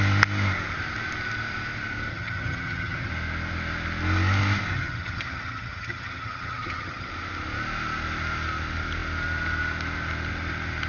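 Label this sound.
ATV engine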